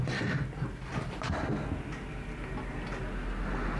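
Soft rustling of shredded cheese as fingers scoop it from a ceramic bowl and scatter it over a lasagna. A few light clicks come in the first second and a half.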